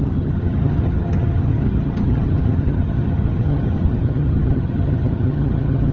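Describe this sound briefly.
Light aircraft's piston engine and propeller droning steadily, its low pitch shifting slightly a few times.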